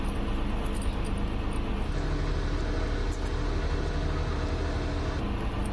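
Steady machine-like background hum and hiss with no speech. Its low rumble grows stronger about one and a half seconds in and eases near the end.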